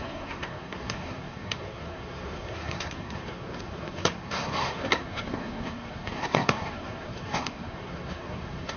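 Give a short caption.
Handling noises of hands working a thin pull-string line at a carbon V-tail's control horn.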